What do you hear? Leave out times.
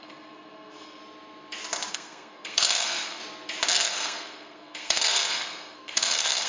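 MIG welder tack-welding the steel shell of a catalytic converter.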